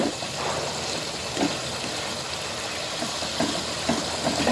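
A vegetable-and-meatball stir-fry in oyster sauce sizzling steadily in the pan, with a few light knocks scattered through.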